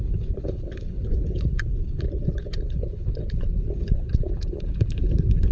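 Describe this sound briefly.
Underwater sound picked up by an action camera.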